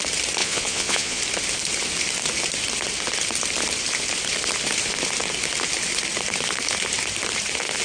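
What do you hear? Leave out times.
Steady rain: an even hiss with many sharp ticks of individual drops, heaviest in the high range.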